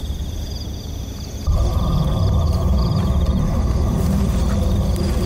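Night insects, crickets among them, chirping in steady repeating pulses. A low, steady rumble comes in abruptly about one and a half seconds in and stays under the chirping.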